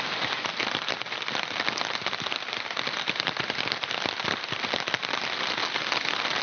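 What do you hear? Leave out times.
Heavy rain falling steadily.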